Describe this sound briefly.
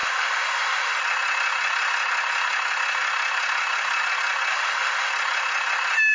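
Sound decoder in an H0 model of the VT 98 Uerdingen railbus playing its simulated diesel engine at idle through the model's small speaker. The sound is thin, with no bass.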